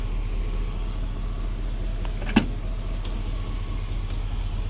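1990 Chevrolet C1500 pickup's engine idling steadily, a low even rumble. A single sharp click sounds about halfway through.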